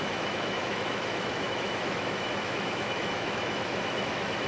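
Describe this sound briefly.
Heavy-load moving machinery running steadily, a continuous mechanical din with a constant high whine, as the hydraulic rig edges the large compressor package along.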